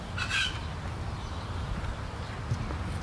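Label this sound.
bird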